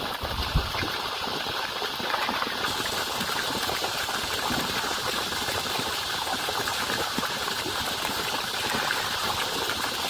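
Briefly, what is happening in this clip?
Water from an electric pump's outlet pipe splashing steadily into a plastic bucket and onto wet ground, its tone shifting several times.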